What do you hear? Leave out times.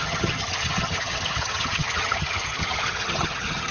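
Steady trickling, flowing water of a koi pond.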